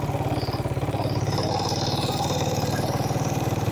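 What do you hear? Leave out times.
Small motorcycle engine running steadily as the bike climbs a gentle uphill road.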